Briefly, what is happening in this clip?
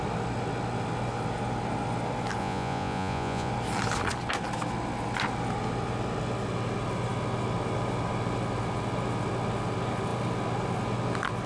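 A steady background hum runs throughout. Over it come a few scattered clicks and rustles from a glossy yearbook being handled and its pages moved.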